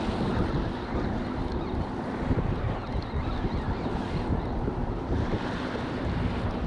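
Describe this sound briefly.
Wind buffeting the microphone over small waves on choppy bay water, a steady gusty rush.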